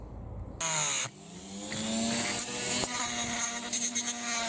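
Dremel rotary tool cutting through the metal axle of a toy tractor. It gives a short burst about a second in, then starts again, its whine rising as it spins up. It then runs steadily at high speed as it cuts into the metal.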